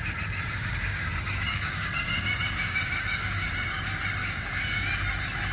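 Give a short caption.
Steady chorus of night-calling creatures.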